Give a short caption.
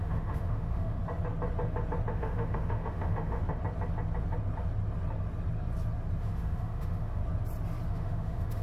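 A steady low machine drone runs throughout.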